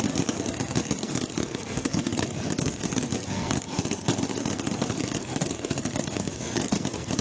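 Fireworks display: a dense, unbroken barrage of bangs and crackling from many shells bursting in quick succession.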